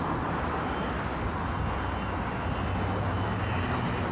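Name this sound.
jet aircraft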